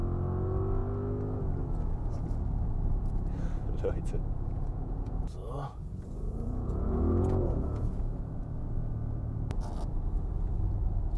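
Audi RS Q8's twin-turbo V8 engine and road noise heard from inside the cabin while driving, a steady low drone. The engine note rises in pitch near the start and again about two-thirds through as the car accelerates.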